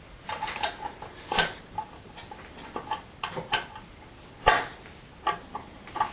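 A screwdriver working a screw out of a small two-stroke engine: irregular metal clicks and scrapes, with short high squeaks between them.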